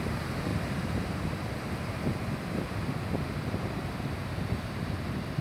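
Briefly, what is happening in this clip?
Wind buffeting the microphone in uneven gusts over the steady wash of small waves breaking on a sandy beach.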